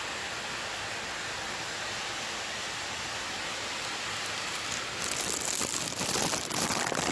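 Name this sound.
rain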